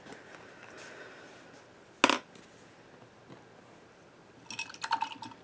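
Plastic acrylic paint bottle being opened and squeezed: a sharp click from the cap about two seconds in, then a short spluttering squirt of paint from the nozzle near the end.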